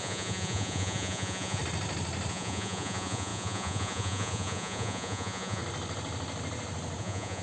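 A motor idling steadily, a low continuous rumble with no change in pace.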